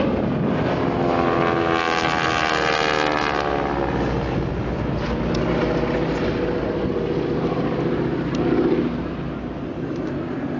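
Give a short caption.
North American Harvard trainer's Pratt & Whitney R-1340 radial engine and propeller droning steadily during an aerobatic display.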